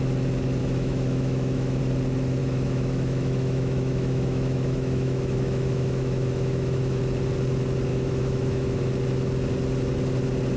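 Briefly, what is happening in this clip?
Cessna 182's piston engine and propeller at climb power just after takeoff, a loud steady drone heard from inside the cockpit. The pitch holds even throughout as the plane climbs and turns.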